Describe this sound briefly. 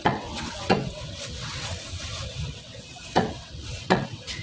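Fish being scaled and cut on a boti, the curved blade fixed upright on a wooden block. About a dozen sharp scraping strokes, irregularly spaced, come over a steady rasping noise.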